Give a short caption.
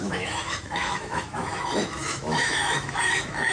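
A pen full of piglets calling at once: high squeals and lower grunts overlap without a break.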